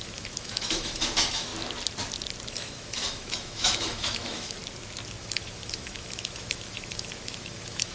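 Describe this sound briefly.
A litter of 23-day-old Shetland sheepdog puppies lapping and smacking at wet puppy mash in a shared dish: a busy patter of many small, irregular wet clicks.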